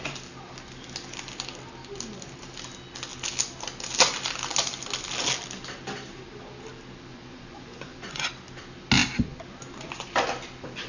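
Cards, hard plastic card holders and boxes being handled on a table, clicking and clattering. There is a run of rapid clicks and rustling about three and a half seconds in, and two sharper knocks near the end.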